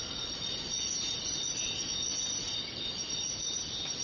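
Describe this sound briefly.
Steady night-time insect chorus: several high-pitched trilling calls overlap without pause.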